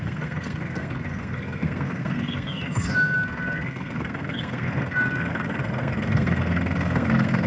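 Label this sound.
RC truck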